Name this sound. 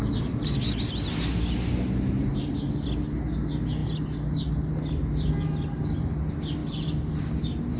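cat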